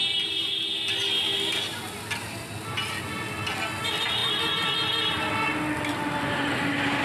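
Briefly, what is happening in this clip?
Metal spatulas clacking and scraping on a large flat griddle as chow mein noodles are tossed and stir-fried, over a steady sizzle.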